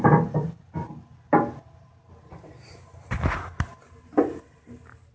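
A series of short knocks and clunks, about six in all. The loudest, right at the start, rings briefly; the later ones are smaller and scattered.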